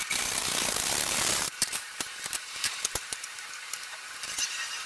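Handsaw cutting through a jarrah or karri hardwood strip, a continuous rasping for about the first second and a half. It stops and is followed by scattered light clicks and knocks as the wood and clamp are handled.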